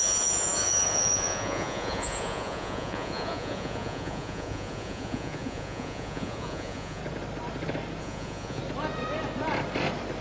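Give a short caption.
Indoor arena sound under a trials motorcycle riding an obstacle section: crowd noise and the bike's engine low in the mix.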